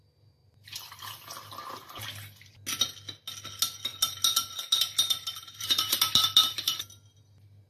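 Fizzy liquid poured over ice cubes in a drinking glass, then a metal spoon stirring, clinking rapidly and repeatedly against the glass and the ice for about four seconds before stopping.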